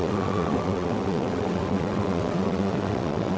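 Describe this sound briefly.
Heavy diesel machinery running steadily and loudly, most likely the Wirtgen W 210i cold milling machine.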